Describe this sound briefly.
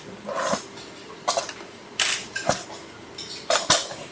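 Metal forks clinking and scraping against ceramic plates as two people eat noodles, in irregular short clicks and scrapes with a few brief pauses.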